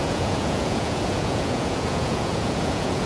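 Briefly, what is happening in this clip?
Waterfall rushing: an even, unbroken water noise at a constant level.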